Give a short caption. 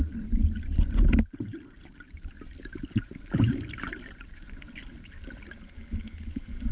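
Muffled water sounds from a camera held just below the sea surface: sloshing and gurgling.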